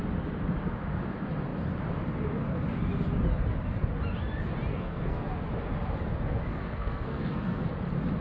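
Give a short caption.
Steady low rumble of wind buffeting an action camera's microphone out on open water.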